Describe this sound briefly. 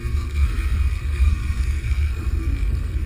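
Motorcycles riding slowly in a group, engine noise mixed with an uneven low rumble of wind on the microphone of a camera moving with them.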